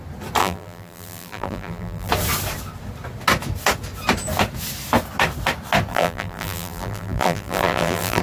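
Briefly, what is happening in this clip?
Laptop bottom case being pressed back on, its clips snapping into place.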